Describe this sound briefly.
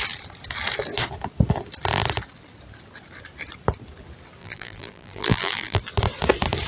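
Dry fallen leaves crunching and rustling in irregular bursts, with many small clicks, as someone moves and handles things in the leaf litter.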